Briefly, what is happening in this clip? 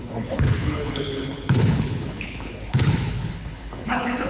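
A basketball bouncing on an indoor court, its repeated thuds echoing in a large sports hall.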